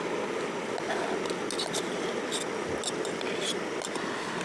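A spoon scraping and clicking against a metal camping nesting cup as cooked rice is scooped out onto a pan: a handful of light clicks, the sharpest about four seconds in, over a steady low hiss.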